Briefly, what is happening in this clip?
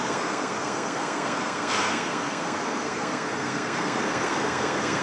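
CNC lathe turning a large steel roll: a steady machining noise that does not change.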